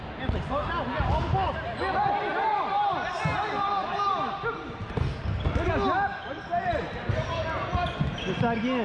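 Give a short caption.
Dodgeball players shouting and calling out over each other, mixed with scattered sharp thuds of rubber dodgeballs hitting players and bouncing on the hardwood court, echoing in a large gym hall.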